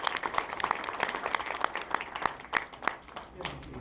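Scattered applause from a small audience: separate claps that thin out and stop a little after three seconds in.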